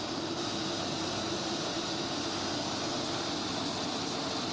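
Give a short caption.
Yanmar YH850 rice combine harvester running while harvesting, its diesel engine and threshing machinery making a loud, steady mechanical din.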